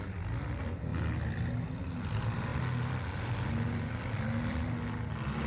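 Several demolition derby compact cars' engines running and revving together, loud and continuous, with the pitch rising and falling as the drivers rev.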